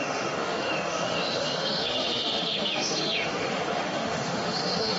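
Wild birds chirping and singing, with a fast rapid trill about halfway through, over a steady hiss of outdoor background noise, picked up by a camera's built-in microphone.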